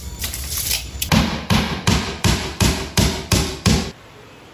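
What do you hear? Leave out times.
Hammer blows on wood: a few lighter taps.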